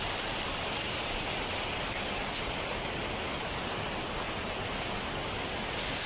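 A steady rushing hiss of outdoor ambience, with a few faint clicks and a brief louder rustle near the end.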